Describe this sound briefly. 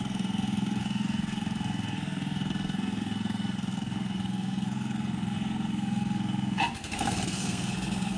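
WOLF Garten Expert Scooter Pro riding mower's 382cc engine running steadily as the mower drives over the lawn mowing.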